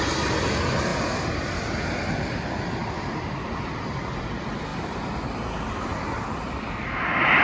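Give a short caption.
Jet airliners on final approach passing low overhead, in three separate passes: an Airbus A320-family twinjet, a Boeing 777-200ER and a Boeing 787-8. Each pass is a jet engine sound that swells and fades, with a high whine that falls in pitch as the first one goes over.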